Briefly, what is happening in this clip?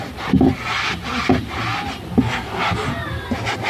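Foam sponge rubbing over a plastic car dashboard in repeated wiping strokes, buffing in Armor All protectant.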